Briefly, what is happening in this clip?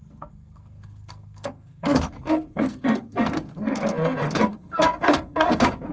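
Spare-tire carrier winch on an M35A2 truck cranked by hand with a long extension bar to lower the spare tire.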